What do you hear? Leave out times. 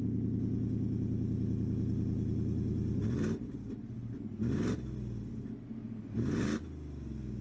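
Ford F-150 V8 just after start-up, running at a steady high idle.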